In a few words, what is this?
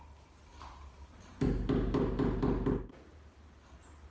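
hammer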